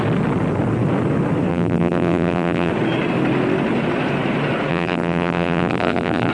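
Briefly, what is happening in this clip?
Propeller warplane engines running.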